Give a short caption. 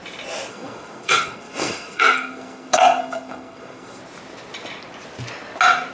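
Metal kitchen tongs clinking and scraping against the glass bowl of a halogen convection oven while picking out french fries: about eight sharp, irregular clinks, several of them leaving a brief ring.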